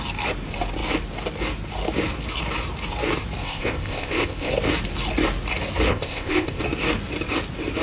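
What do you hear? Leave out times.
A metal spoon scraping and scooping freezer frost in a glass dish, with the frost crunching as it is bitten and chewed. Together they make a dense run of small crackles and scrapes, with a few sharper knocks.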